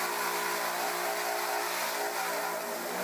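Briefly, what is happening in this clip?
A 3-gallon-per-minute, 900 psi pressure washer runs loud and steady, a motor hum under the hiss of the spray, as it washes the unexposed photopolymer emulsion out of screen-printing screens.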